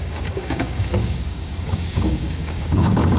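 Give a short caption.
Steel truck-side kitchen box being unlatched and its lid swung open: a few sudden metal knocks and clanks.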